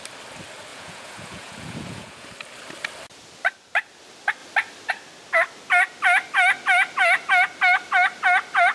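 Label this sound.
turkey call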